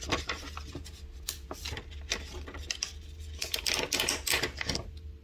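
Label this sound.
sticker sheet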